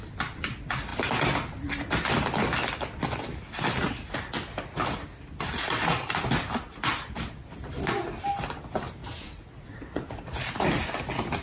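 Brown paper bag and newspapers rustling and crinkling in irregular bursts, with small sharp taps, as a cat paws at the bag and drags it.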